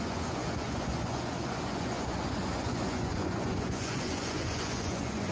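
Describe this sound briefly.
Sea surf breaking and churning white over rocks along a rocky shore: a continuous rushing wash.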